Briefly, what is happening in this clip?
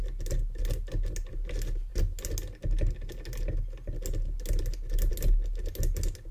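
Bogota rake being scrubbed in and out of the keyway of an ACE closed-shackle pin-tumbler padlock under tension. It makes a fast, irregular run of small metallic clicks and scratches as it rattles over the pins, some of which are security pins. The lock does not open.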